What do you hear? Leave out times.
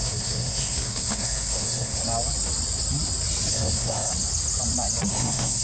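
Steady high-pitched chorus of insects.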